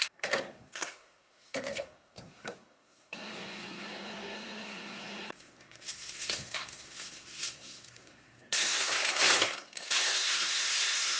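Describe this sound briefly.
Crackling plastic film peeled off an instant-rice tray.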